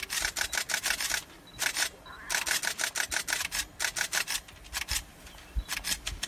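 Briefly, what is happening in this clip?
Camera shutters firing in continuous burst mode.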